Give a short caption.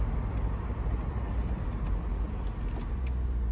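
Chevrolet Corvette C6's V8 engine and road noise heard from inside the cabin while cruising, a steady low rumble.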